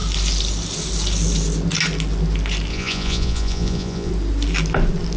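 A lemon half squeezed by hand over a peeled prawn: wet squishing and crackling with dripping juice, and two sharp clicks, about two and five seconds in, over a steady low hum.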